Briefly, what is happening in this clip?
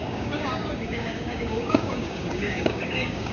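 Players and onlookers calling out across an outdoor cricket ground, with a few sharp, separate knocks.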